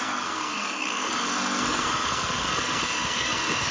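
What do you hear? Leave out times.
DeWalt electric drill with a twist bit boring through a metal mounting plate.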